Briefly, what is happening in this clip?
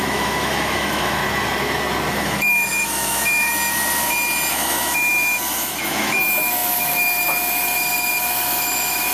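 International digger truck's engine running steadily with some whining tones, while a warning alarm beeps in a steady on-off pattern through much of the stretch.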